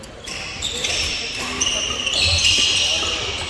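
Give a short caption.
Badminton rallies on a wooden hall floor: sharp clicks of rackets striking shuttlecocks, many short high-pitched sneaker squeaks as players stop and turn, and indistinct voices from the courts.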